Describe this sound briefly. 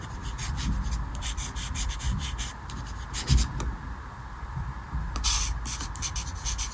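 Yellow wooden pencil scratching across drawing paper in short, irregular sketching strokes with brief pauses.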